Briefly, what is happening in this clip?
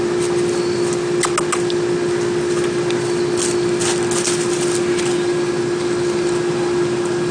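Doberman Pinscher puppies at play.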